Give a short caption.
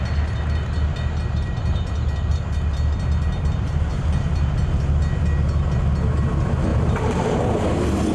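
Diesel-electric locomotives hauling a milk train, including DFB 7241, approach and pass, their engine rumble growing steadily louder.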